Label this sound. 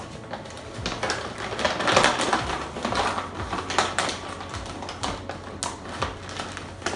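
plastic bag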